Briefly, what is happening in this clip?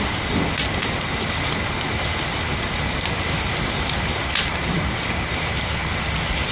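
Campfire crackling, with sharp irregular pops over a steady hiss, and a steady high-pitched chorus of crickets.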